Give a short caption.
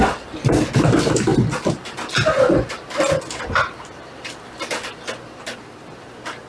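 Kittens scampering and playing on a hardwood floor: quick patters of paws and thumps of jumps and landings, coming in four short flurries.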